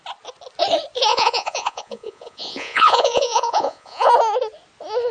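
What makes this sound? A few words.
child laughter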